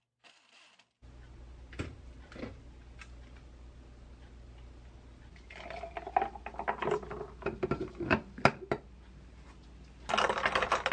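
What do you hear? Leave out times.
Spoon and glass clinks and knocks as vanilla ice cream is scooped into a glass blender jar and the jar is set onto its base.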